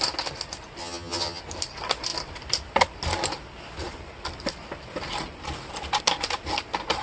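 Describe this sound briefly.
Small wooden jigsaw puzzle pieces clicking and clattering against each other and the tabletop as hands sort and slide them around, a dense, irregular run of light clicks.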